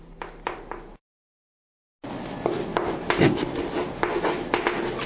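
Chalk writing on a blackboard: scratching and tapping strokes as words are written out. The sound cuts out completely for about a second, a little after the start, then the chalk strokes resume, somewhat louder.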